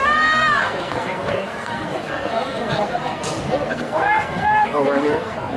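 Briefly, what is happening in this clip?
Spectators shouting to cheer on runners as they pass.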